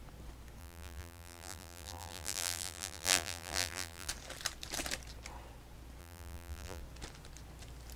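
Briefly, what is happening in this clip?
Foil trading-card pack wrappers crinkling and tearing as they are handled and torn open by hand, in scattered bursts.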